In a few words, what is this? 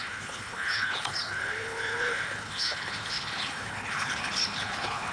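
chicken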